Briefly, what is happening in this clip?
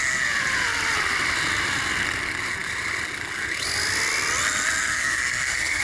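Brushless electric motor of a Losi 1/24-scale RC car whining, its pitch rising and falling again and again as the car speeds up and slows, over a rumble of the small tyres and chassis on rough paving, picked up by a camera riding on the car.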